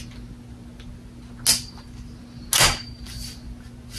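Two sharp metallic clicks about a second apart as sections of a projector screen's metal frame poles are fitted together, each leaving a brief high ring, with light handling rustle around them.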